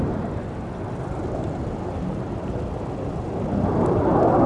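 Jet noise of BAE Hawk jet trainers in flight: a steady, rushing rumble that swells louder near the end.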